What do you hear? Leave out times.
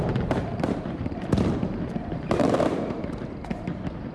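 Aerial fireworks going off.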